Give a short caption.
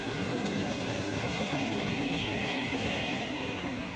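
Double-stack intermodal freight train rolling past close by: a steady rumble and clatter of the container well cars' wheels on the rails.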